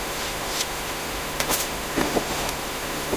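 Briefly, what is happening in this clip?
A few faint clicks and light knocks from hand tools being handled on loft boards, over a steady hiss.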